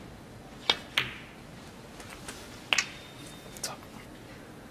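Snooker cue and balls clicking on the table as a red is potted: two pairs of sharp clicks, about a second in and about three seconds in, then a softer click near four seconds.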